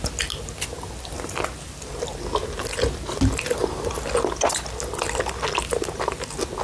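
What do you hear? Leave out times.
Close-miked chewing of pizza, faint and wet, with small irregular mouth clicks and crunches.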